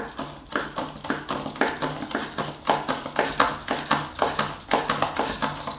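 Yankee push drill pumped into a wooden board: a quick run of rhythmic clicking strokes, several a second, as the spiral shaft spins the bit into the wood, stopping about six seconds in.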